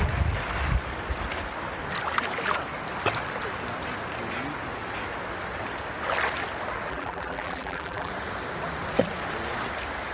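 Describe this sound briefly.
Steady rush of river water flowing and lapping right at the microphone, which sits at the waterline.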